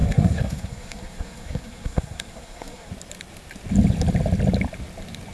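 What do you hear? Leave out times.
Muffled underwater sound picked up by a camera in a waterproof housing.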